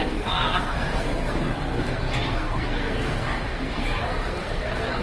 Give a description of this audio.
Walking at Traditional market, Traffic sound, Traditional market, Binaural recordings, Sony PCM D100+ Soundman OKM II